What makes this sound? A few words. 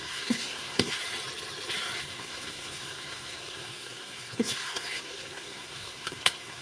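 spoon and bowl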